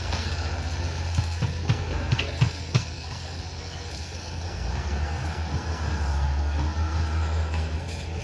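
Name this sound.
wheel loader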